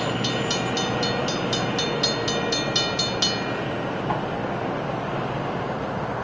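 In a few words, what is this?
crossing bell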